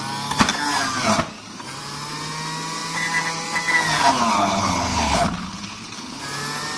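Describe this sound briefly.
Electric juicer motor running with a pitched whine.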